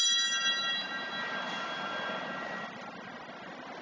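An altar bell struck once, its several clear high tones ringing on and dying away over about three seconds in a reverberant church. This is the bell rung at the epiclesis, as the priest calls down the Spirit on the bread and wine.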